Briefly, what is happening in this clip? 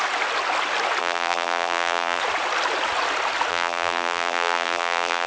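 Shallow river running low over gravel and stones, a steady sound of water rippling through a riffle.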